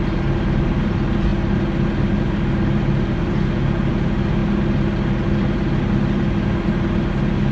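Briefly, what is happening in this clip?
Tractor engine running steadily while its front loader carries a bundle of split firewood.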